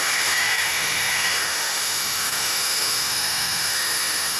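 Electric angle grinder running with its disc against a metal outboard propeller blade, grinding the blade down. The motor's pitch sags under the load for the first couple of seconds, then picks up again.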